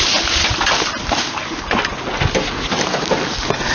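Armfuls of cut cane stalks and leaves rustling and crackling as they are lifted out of a wheelbarrow and tossed over, with many small scattered clicks.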